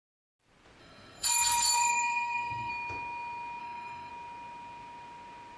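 Hotel front-desk service bell struck about three times in quick succession, then a long, slowly fading ring.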